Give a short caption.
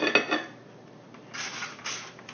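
Metal knife and fork clinking and scraping against a plate while cutting cooked meat, in a few short spells.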